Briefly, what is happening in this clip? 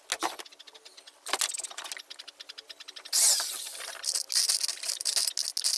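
Cordless drill running in short bursts, driving screws to fix metal corner brackets into plywood.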